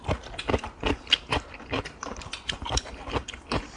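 Close-miked chewing and lip-smacking of people eating: an irregular string of wet mouth clicks, about three a second.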